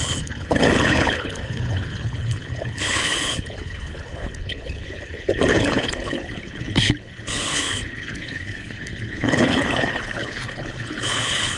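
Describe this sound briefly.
Scuba regulator breathing heard underwater.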